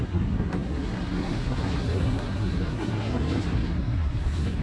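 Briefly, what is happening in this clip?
Wind rumbling steadily on the camera microphone aboard a Prindle 19 catamaran under sail, with the rush of water along the hulls.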